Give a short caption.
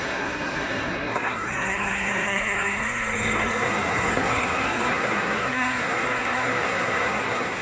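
Wind rushing over a HobbyKing Bixler foam RC plane in flight, heard through its onboard camera.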